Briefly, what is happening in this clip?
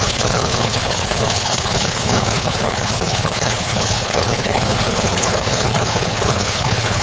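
Steady rumble and rushing noise from the rig moving along a dirt trail with a running sled-dog team, with wind buffeting the microphone.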